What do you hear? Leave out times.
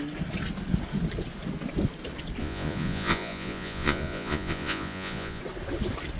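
Wind buffeting the microphone with a steady low rumble, with a few short clicks.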